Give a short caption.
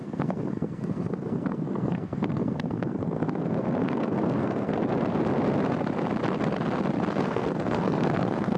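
Wind rushing and buffeting the microphone of a camera in a moving vehicle, over the vehicle's engine and road noise.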